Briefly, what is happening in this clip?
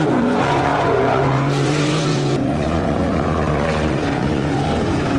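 Trophy Truck Spec off-road race trucks running hard past at close range, their engines revving up and down in repeated rising and falling sweeps as they drive through the dirt course one after another.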